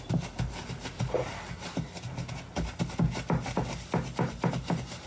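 Gloved hand patting and pressing a buttery besso (roasted barley flour) mixture flat in a glass dish: a run of soft pats, about three a second, getting louder about halfway through.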